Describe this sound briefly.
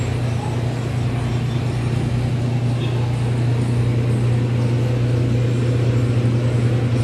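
A steady low machine hum that runs on without change.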